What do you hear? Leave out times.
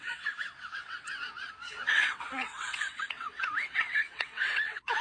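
Baby monkey making a run of high-pitched, wavering squeaks and chirps, one after another, with a few knocks of handling.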